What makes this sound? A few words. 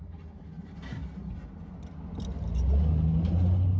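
vehicle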